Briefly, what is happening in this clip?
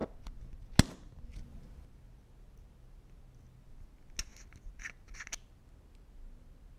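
Hands squishing and working slime, with scrapes and a few sharp clicks from small plastic makeup cases being opened and handled.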